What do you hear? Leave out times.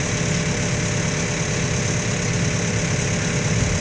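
A motor engine idling steadily and evenly, with no change in speed.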